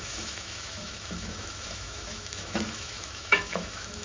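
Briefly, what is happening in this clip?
Wooden spoon stirring potatoes in tomato sauce in a pot, with irregular knocks of the spoon against the pot over a steady sizzle from the cooking sauce.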